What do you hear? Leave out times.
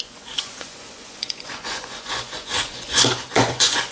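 Close-miked mouth sounds of a person chewing a mouthful of bolognese pasta: a steady run of wet clicks.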